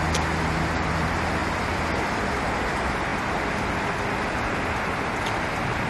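Steady outdoor vehicle noise: an even hiss with a low hum that fades out about one and a half seconds in.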